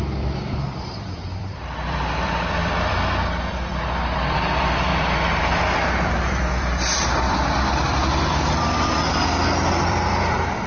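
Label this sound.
semi truck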